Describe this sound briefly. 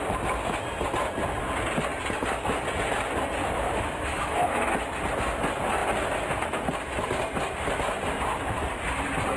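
Loaded open coal wagons of a long freight train rolling past, a steady noise of wheels running on the rails.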